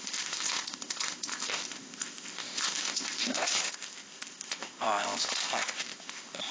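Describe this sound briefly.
Foil Pokémon TCG booster pack wrapper being handled, crinkled and torn open by hand.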